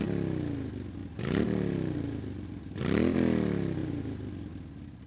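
Motorcycle engine revved three times. Each blip rises quickly in pitch and then falls away as the revs drop, about a second and a half apart, and the sound fades out after the third.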